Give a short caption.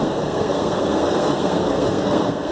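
Steady machinery running with a continuous hum, with water spraying from a hose wand into an air-cooled chiller's condenser coil during washing.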